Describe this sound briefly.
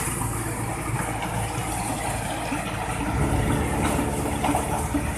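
Engine of a mobile concrete mixing machine running steadily over a constant churning, water-like rush.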